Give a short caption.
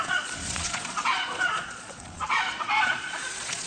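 Chickens clucking, mixed with the rustle and crackle of dry peanut plants being pulled up by hand and heaped.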